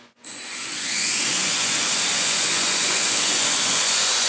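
Blade mQX micro quadcopter's four small brushed motors and propellers running, a steady whir with a thin high whine, starting abruptly about half a second in. One of its flexible 3D-printed arms is vibrating badly, which the owner blames for the craft being hard to control.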